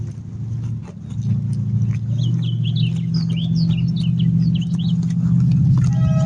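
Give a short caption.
Dog chewing prickly pear fruit, with faint crunches over a steady low hum.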